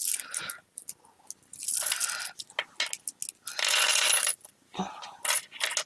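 Small Tibetan-style alloy heart charms clinking against each other as they are handled and set down by hand: a run of light metallic clicks with a few short jingles, the loudest a little over halfway through.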